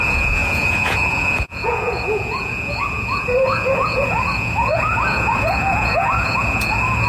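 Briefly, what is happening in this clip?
A chorus of coyotes yipping and howling, many short rising and falling calls overlapping, over a steady cricket trill and a low hum of distant highway traffic.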